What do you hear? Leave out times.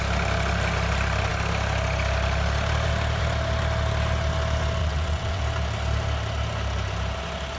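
John Deere 5310 CRDI tractor's diesel engine running steadily under load, pulling a disc harrow, with a thin steady whine over the low rumble for much of the time.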